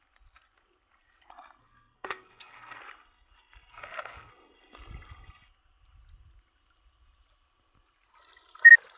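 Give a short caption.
Muddy water sloshing and splashing in short, scattered bursts as a person wades through a shallow weed-choked pond.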